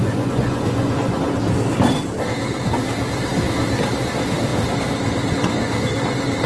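Steady hiss of compressed air from a workshop air line at the tyre, with a sharp knock about two seconds in and a lighter one near the end.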